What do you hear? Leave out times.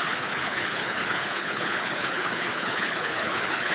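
Hailstorm with torrential rain and strong wind, making a steady, loud rushing noise with no separate hits standing out.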